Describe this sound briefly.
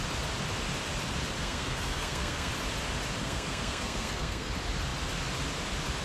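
Waterfall rushing steadily as white water cascades down a rocky chute, a loud, even wash of falling water.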